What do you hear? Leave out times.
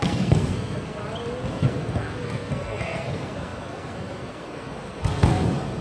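Volleyballs being spiked and bouncing off the court during hitting practice, ringing in a large hall.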